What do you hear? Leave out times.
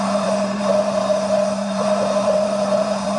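Metal lathe running with a steady hum, a parting tool cutting off a nut from the spinning bar stock with an uneven cutting noise over it.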